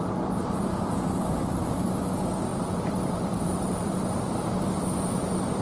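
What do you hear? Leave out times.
Waiting cars' engines idling at a railway level crossing as the barriers rise, with a continuous high insect buzz over them.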